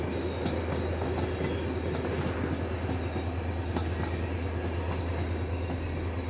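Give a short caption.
Diesel locomotive hauling a passenger train, its engine a steady low drone.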